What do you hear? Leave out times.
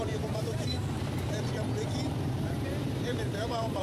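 Speech: a man talking close to the microphone over a steady low rumble.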